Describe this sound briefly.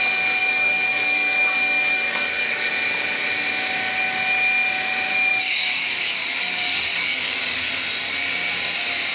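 Multi-blade wet tile-cutting machine running with water spray as stone tile strips are fed through its saw blades: a steady whine over motor and spray noise.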